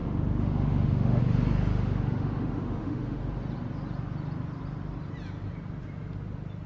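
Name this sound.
monkey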